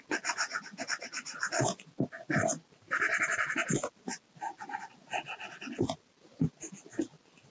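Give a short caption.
Stylus strokes and taps on an iPad's glass screen while drawing, in short, irregular, quiet scratches with brief pauses between them.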